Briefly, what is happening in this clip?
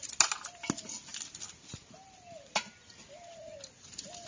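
Dry firewood sticks cracking and knocking together as they are snapped and pushed into a clay cooking stove, a few sharp cracks standing out.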